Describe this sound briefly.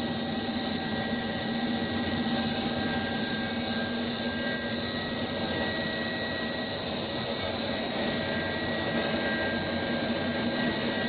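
Pet-food extruder production line running.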